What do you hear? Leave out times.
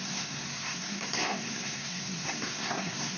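Shredded cabbage and carrots sizzling in a frying pan as they are stir-fried with a slotted metal spatula.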